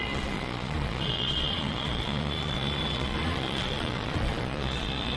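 Steady road traffic noise, with a high thin tone coming and going several times.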